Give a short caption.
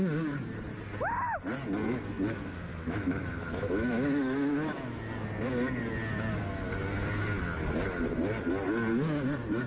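Off-road dirt bike engine ridden hard, revving up and down over and over as the throttle is worked and gears change.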